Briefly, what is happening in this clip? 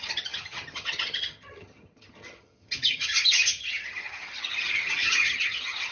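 A flock of budgerigars chattering and chirping, a dense, fast twitter of many birds at once.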